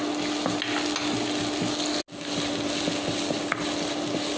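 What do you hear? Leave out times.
Sliced shallots and scallion stems sizzling in hot annatto oil in a wok, stirred with a wooden spatula that scrapes and ticks against the pan, over a steady low hum.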